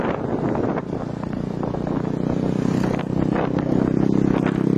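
Motorcycle engine running while riding, with scattered clattering knocks over the concrete road surface. The engine hum grows louder and steadier about halfway through.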